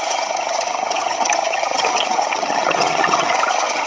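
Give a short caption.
Underwater sound of scuba breathing through a regulator.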